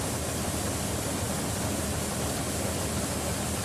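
Rice combine harvester running steadily: a dense, even noise of engine and threshing with a low hum underneath.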